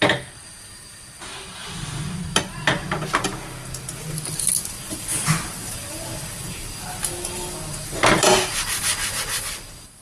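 A silicone spatula rubbing and tapping in a nonstick frying pan as it loosens a thin egg crepe, with scattered clicks. Near the end the pan knocks loudly twice, followed by a quick run of light ticks as it is handled.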